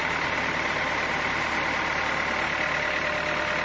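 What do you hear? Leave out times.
Sawmill machinery running steadily, with a sustained whine.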